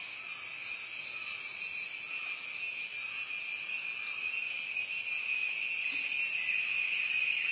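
Steady high-pitched insect chorus of crickets, a continuous shrill drone that grows slowly louder.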